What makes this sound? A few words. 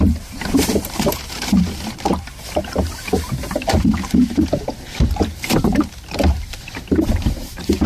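boat hull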